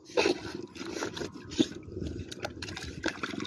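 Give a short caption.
Water splashing and dripping as a fishing gill net is lifted and handled in shallow sea water, with water streaming off the mesh.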